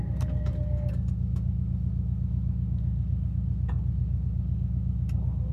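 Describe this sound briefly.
Steady low mechanical drone from the motorhome while its Lippert auto-leveling system grounds the rear jacks, with a few faint clicks on top.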